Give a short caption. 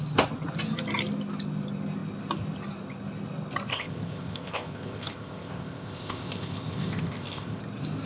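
Wet squelching and scattered light clicks as yogurt-coated chicken pieces are stirred with a spatula in a plastic tub.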